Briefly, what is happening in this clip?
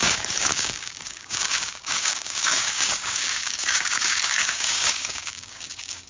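Plastic bubble wrap crinkling and rustling as it is handled and pulled off a glass bottle.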